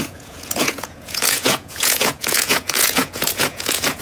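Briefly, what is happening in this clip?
Hands pressing and kneading a thick white slime, with dense, rapid crackling clicks and pops.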